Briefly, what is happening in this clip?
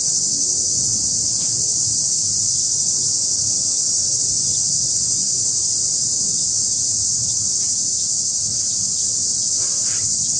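Steady, continuous high-pitched insect chorus, with a few faint short clicks now and then.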